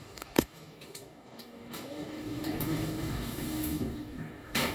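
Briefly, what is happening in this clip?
Elevator door and drive sounds.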